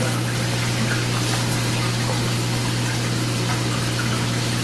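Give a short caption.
Aquarium water circulating: steady trickling and dripping over a constant low hum, with a few faint clicks.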